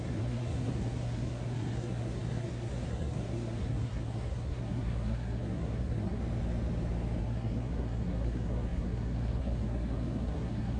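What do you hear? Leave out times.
Light aircraft's engine and propeller heard from inside the cabin in cruise: a loud, steady low drone with airflow noise over it.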